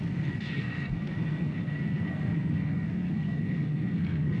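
Steady low rumble of a coal-fired furnace in a boiler room, with a faint thin whine above it.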